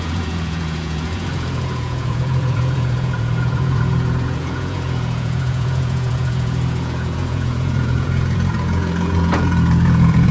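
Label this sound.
car engine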